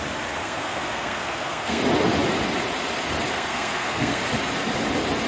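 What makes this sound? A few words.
thunderstorm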